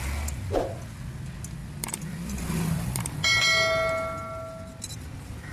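Metal clinks as nuts and washers are fitted onto the wheel studs of an auto rickshaw's brake drum. About three and a half seconds in, a struck piece of metal rings out with a bell-like tone that fades over about a second and a half.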